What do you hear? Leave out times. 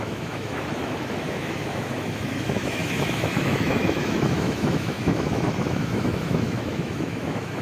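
Wind buffeting the microphone of a moving motor scooter: an uneven rush that swells and dips, with the scooter's running and street traffic underneath.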